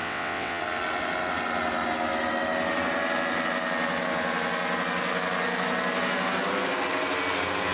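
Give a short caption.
Minitrike ultralight's small engine and pusher propeller running steadily at power in flight.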